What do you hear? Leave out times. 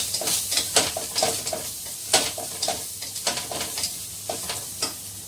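Wooden spatula stirring and scraping in a pan of fresh shrimp frying in sizzling oil.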